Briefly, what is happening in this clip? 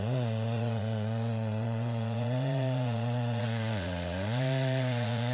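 Large Husqvarna two-stroke chainsaw idling.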